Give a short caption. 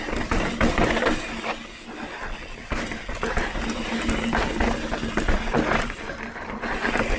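Trek Roscoe 9 hardtail mountain bike rolling down rocky dirt singletrack on its 29 x 2.6 tyres: tyre noise on dirt and rock, with frequent clicks and clatters as the bike goes over bumps and a steady hum underneath.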